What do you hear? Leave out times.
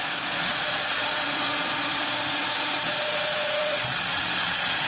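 CNC router spindle running and milling a pattern into a sheet: a steady machining whine and cutting noise, with lower hum tones switching on and off as the head moves, and a few brief clicks.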